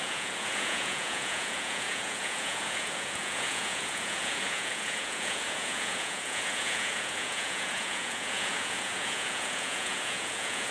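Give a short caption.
Heavy downpour: a steady, even hiss of rain with no let-up, water streaming off the roof edges.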